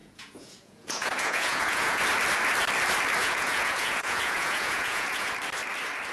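Audience applause starts suddenly about a second in, holds steady, and fades near the end. The play is over and the actors are bowing.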